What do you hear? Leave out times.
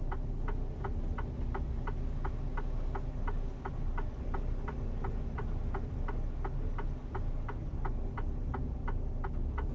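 Inside a Mercedes Actros SLT truck cab, the straight-six diesel engine runs low and steady at slow manoeuvring speed. A rapid, even ticking from the cab keeps on over the engine sound throughout.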